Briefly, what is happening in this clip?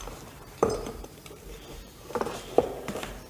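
Hands handling and opening a fabric drawstring pouch and the small plastic nozzles inside it: soft rustling with a few light clicks and taps.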